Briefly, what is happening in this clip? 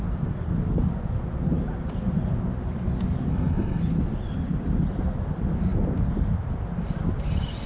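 Wind buffeting the microphone as a steady low rumble, out on open water from a boat.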